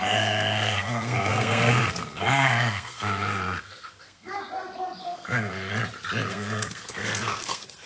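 Huskies growling in play during a tug-of-war over a stick: long, low growls that are loudest in the first four seconds, then softer and broken up.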